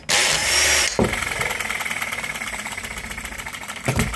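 Miniature Baker Monitor hit-and-miss model petrol engine being spun over by a power drill through a nylon cup. A loud rush of noise lasts just under a second and ends in a sharp click, then a steady, fast ticking follows as the engine turns over without running properly.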